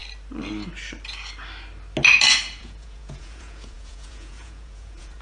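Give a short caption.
A metal spoon clinking and scraping against a plate of powdered sugar.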